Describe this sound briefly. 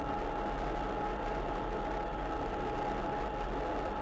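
A vehicle's engine running and tyres on a wet road while driving at a steady speed.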